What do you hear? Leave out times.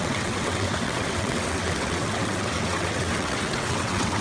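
Floodwater rushing steadily over an overflow weir, an even, unbroken rush.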